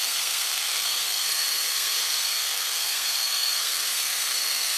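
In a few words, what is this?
electric drill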